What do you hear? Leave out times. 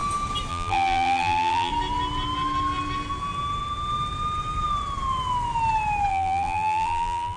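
Ambulance siren wailing.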